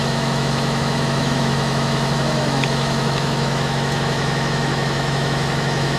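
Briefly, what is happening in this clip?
An engine idling steadily: a low, even hum with overtones that does not change in pitch or loudness.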